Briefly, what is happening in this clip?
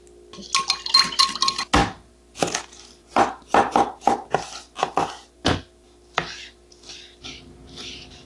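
A glass bowl set down on a wooden counter with a sharp knock. Later, a kitchen knife chops through raw beef onto a white plastic cutting board in a run of about ten knocks.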